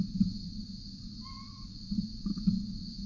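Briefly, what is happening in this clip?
A steady high insect chorus over a low rumble with a few soft thumps.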